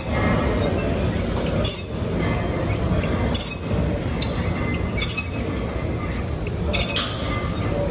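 Gym weights clinking: sharp metal-on-metal clinks with a brief ringing, about every one to two seconds, over a steady low hum.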